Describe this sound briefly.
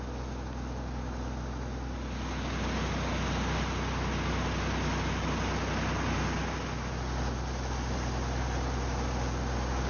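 Ship's engines running steadily under way, a deep even hum, with the rush of the churning wake at the stern.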